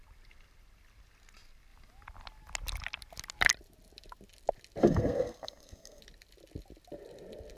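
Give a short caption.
Water heard through a camera held underwater.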